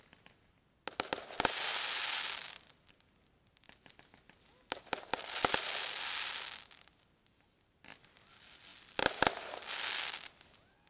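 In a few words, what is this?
fireworks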